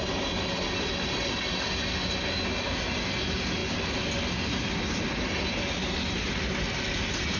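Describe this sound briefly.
Freight train cars rolling past a grade crossing at speed, a steady rumble of wheels on rail that keeps on without letting up.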